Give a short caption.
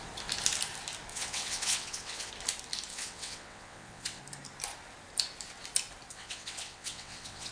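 Close-miked crunching and chewing of candy-coated peanut M&M's, with irregular crisp cracks throughout and the crinkle of the candy's wrapper being handled.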